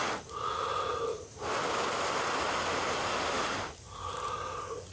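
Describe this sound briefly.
A person blows long, steady breaths into a tinder bundle holding a friction-fire ember to coax it into flame.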